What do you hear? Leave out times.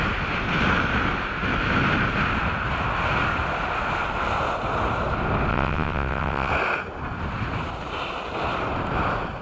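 Wind rushing over an action camera's microphone as a skier runs downhill, mixed with the hiss and scrape of skis on packed snow.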